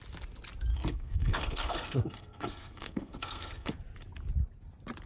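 Irregular clicks, taps and rustling of close handling noise, busiest about one and a half seconds in, with a sharp tap about three and a half seconds in.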